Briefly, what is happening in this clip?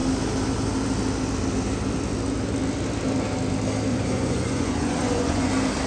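Bobcat skid-steer loader's diesel engine running at a steady speed, a constant drone with no revving.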